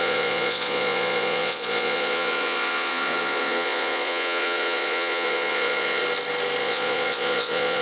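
Bench grinder running steadily while its wheel grinds metal off the edge of a steel connecting rod's big end, a steady motor whine under a harsh grinding hiss with a few brief scrapes; material is being removed to bring the rod's weight down for engine balancing.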